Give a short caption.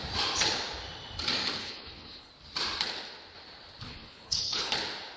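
Squash rally.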